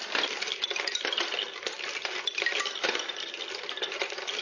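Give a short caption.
Many marbles clattering and clicking down the wooden tracks of a homemade marble machine.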